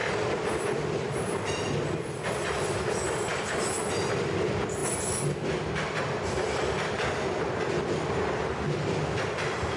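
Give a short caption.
Loaded autorack freight cars rolling past at close range: a steady rumble and clatter of steel wheels on the rails. Short high wheel squeals cut in now and then.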